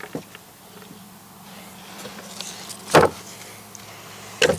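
A single sharp metallic clack about two and a half seconds in, the CZ Scorpion Evo 3 carbine's bolt slapped home to chamber a round, then near the end a clatter of loose 9mm cartridges spilling.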